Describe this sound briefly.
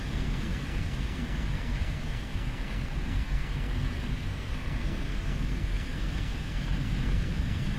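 A steady air-conditioner hum under the storm's background noise.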